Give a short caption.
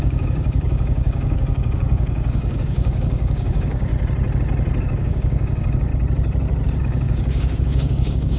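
Yamaha MT-07's parallel-twin engine running steadily at low revs through a loud aftermarket muffler with a wide outlet: a deep rumble.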